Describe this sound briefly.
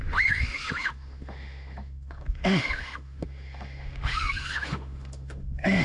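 A boat engine running steadily.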